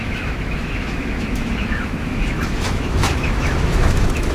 Strong wind, gusts to 70 km/h. I have found some place to hide my mics...